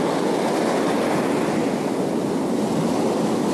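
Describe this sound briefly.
Sea waves washing against the shore: a steady rushing that swells and eases slowly, with some wind on the microphone.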